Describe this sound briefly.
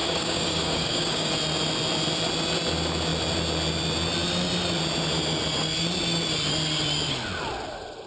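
Electric motors and propellers of an FPV multirotor whining steadily, heard through its onboard camera.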